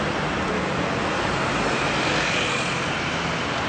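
Singer DLS Porsche 911's air-cooled flat-six idling steadily at the kerb, with city traffic passing.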